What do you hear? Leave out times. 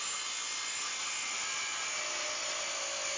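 Circular saw spinning up with a rising whine.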